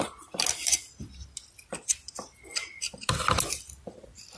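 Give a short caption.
A small pick scraping and clicking inside the engine's oil pressure sensor port as it prises at the oil screen, in irregular sharp clicks and short scratches.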